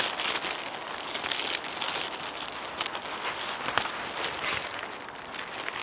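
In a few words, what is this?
handling noise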